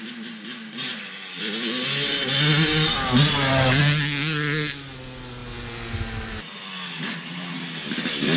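Dirt bike engine revving, its pitch climbing for a few seconds before easing off suddenly. After a cut, a dirt bike engine runs at a lower, changing pitch.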